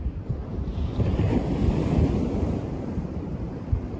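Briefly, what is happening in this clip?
Sea waves washing onto a sandy beach, with wind buffeting the microphone.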